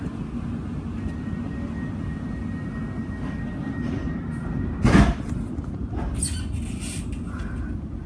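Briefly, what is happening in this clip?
Steady low rumble inside an electric suburban train carriage.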